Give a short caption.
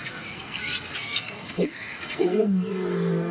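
Male lion soft-calling.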